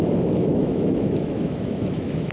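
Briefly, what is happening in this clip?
Rain falling steadily, with scattered sharp drop ticks, during a thunderstorm.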